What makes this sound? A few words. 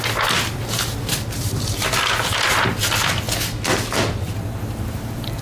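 rustling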